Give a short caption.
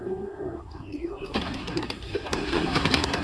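A flock of domestic pigeons cooing together in a loft.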